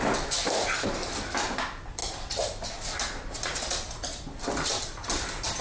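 A cat and a dog play-fighting on a wood-look floor: faint, irregular scuffles, taps and plastic-bag rustles as they tussle.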